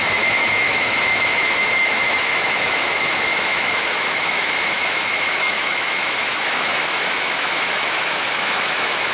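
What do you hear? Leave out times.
Homemade turbojet engine with afterburner running steadily.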